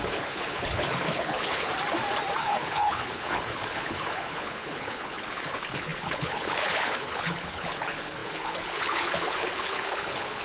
Sound effects > Human sounds and actions
MALLORCA BEACH 01
Recorded on a small beach on the south of the Island. Some waves and some sounds of the water hitting against rocks. People can be heard sometimes down the beach. Recorded with a Zoom H6 and compressed slightly
ambience, beach, foley